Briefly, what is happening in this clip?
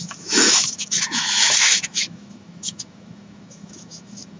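Craft paper being handled: faint short scrapes and rustles.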